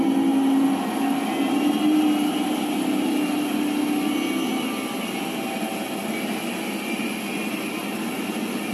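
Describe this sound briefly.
Steady road and engine noise of a moving car, heard from inside the cabin.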